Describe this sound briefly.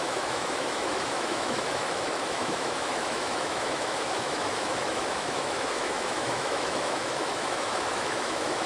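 Shallow rocky river running over riffles and small rapids.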